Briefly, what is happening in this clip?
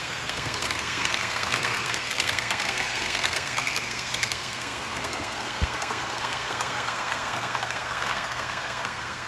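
Two model train locomotives pulling a passenger car running along sectional track.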